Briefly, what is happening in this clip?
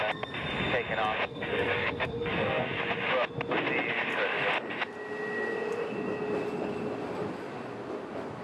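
Freight cars of a double-stack intermodal train rolling across a steel trestle with wheel squeal.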